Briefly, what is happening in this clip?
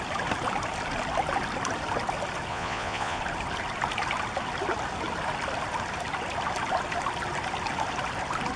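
Water of a shallow river running over rocks: a steady rush.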